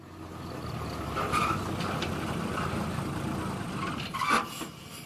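Old cargo truck's engine idling with a steady low rumble, with a brief sharper sound about four and a half seconds in; the rumble drops off near the end.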